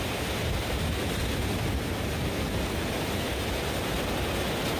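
Steady rush of surf on a sandy beach, mixed with wind buffeting the microphone in an uneven low rumble.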